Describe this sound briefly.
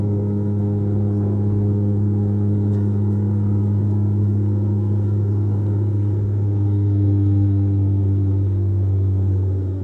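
Turboprop engines and propellers droning steadily, heard inside the passenger cabin, with a strong low hum and overtones.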